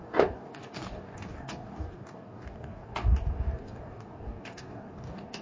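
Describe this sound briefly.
Small screwdriver turning screws into a plastic switch board, with scattered clicks and knocks as the board is handled and turned on its wooden box.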